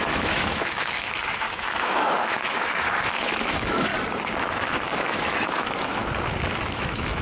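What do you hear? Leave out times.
Mountain bike rolling over a rocky dirt trail: a steady crackle and rattle of tyres on gravel and loose stones.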